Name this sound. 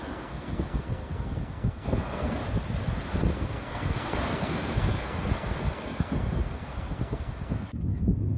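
sea waves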